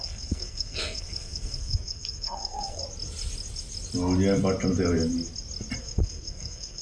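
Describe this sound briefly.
Crickets chirring steadily in a fast, even pulse on two high pitches.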